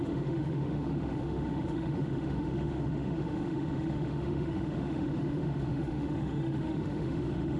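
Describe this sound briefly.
Steady cabin noise of a Boeing 757-300 in its climb after takeoff, heard from a window seat over the wing: a low, even drone of the jet engines and airflow, with a few steady whining tones above it.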